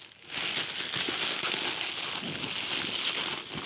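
Shiny red metallic gift wrap crinkling and crackling as it is pulled open by hand, starting about half a second in and going on busily from then.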